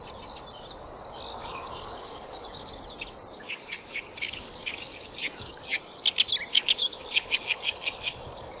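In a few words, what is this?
songbird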